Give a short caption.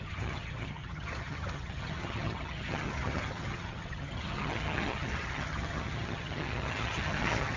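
Wind gusting on the phone's microphone, with footsteps on wet sand and small waves lapping at the shoreline.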